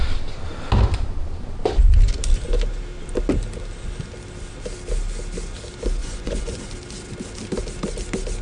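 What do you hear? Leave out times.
Paint roller working wet water-based contact adhesive over a laminate sheet.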